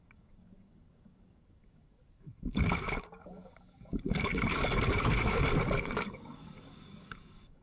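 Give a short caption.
Scuba diver breathing underwater through an open-circuit regulator, heard from a camera built into the dive mask.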